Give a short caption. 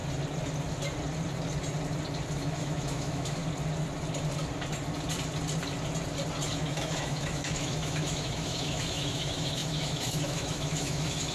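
Eggs frying in oil in a pan: a steady sizzle over the low hum of an induction cooktop, with light spatula clicks against the pan.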